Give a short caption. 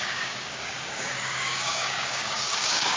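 Radio-controlled off-road buggies, an Ofna LX1 and a Durango DNX408E, racing on a dirt track.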